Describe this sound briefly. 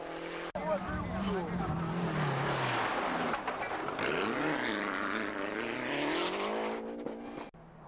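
Lancia Delta Group A rally cars driven hard past the roadside, their turbocharged four-cylinder engines revving up and dropping back over and over through gear changes and corners. Several separate passes follow one another.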